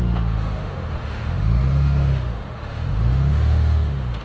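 Jeep Wrangler JK's engine revving in three surges of throttle as it crawls up a boulder step under load, the pitch rising and falling with each surge.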